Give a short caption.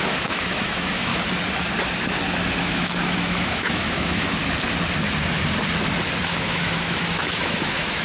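Steady trickle of a shallow forest stream.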